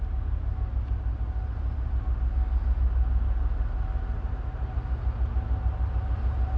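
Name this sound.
diesel locomotive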